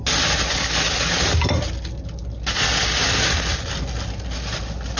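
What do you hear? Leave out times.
Food-packaging handling sounds in irregular bursts.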